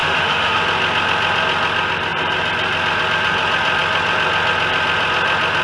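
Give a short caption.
Audi A4 3.0L V6 engine idling steadily on its first run after a timing belt and cylinder head repair, having not run for about nine months.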